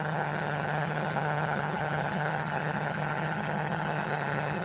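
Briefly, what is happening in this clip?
Two three-cylinder 2-10-0 steam locomotives, 58 1111 and 44 1093, working hard at the head of a fully loaded freight train on the climb, their exhaust beats merging into a loud, steady roar.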